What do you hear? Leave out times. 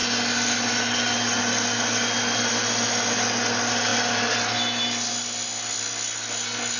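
Table saw running and ripping a thick wooden slab lengthwise: a steady motor hum under the loud, continuous noise of the blade cutting through the wood.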